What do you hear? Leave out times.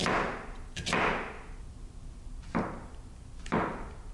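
Kitchen sounds.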